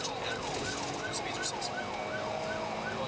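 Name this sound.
police siren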